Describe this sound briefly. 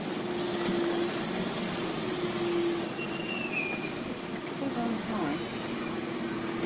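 Bus engine running with a steady hum, heard from inside the passenger cabin as the bus moves off, with voices talking in the background.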